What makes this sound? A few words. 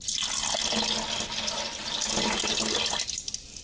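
water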